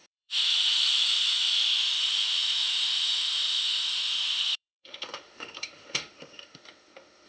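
Steam hissing steadily out of an Afghan kazan's pressure valve for about four seconds, releasing the pressure before the lid is opened. After a short break come light metallic clicks and clanks as the lid's clamp is handled.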